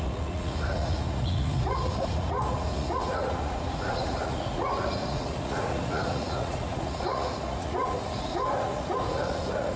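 Dogs barking over and over, short barks that drop in pitch, about one and a half a second.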